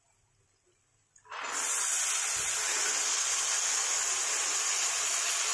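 Soaked brown chickpeas tipped into hot oil and fried masala in a kadhai on high flame, setting off a loud, steady sizzle that starts suddenly about one and a half seconds in. A couple of faint low knocks come through the sizzle.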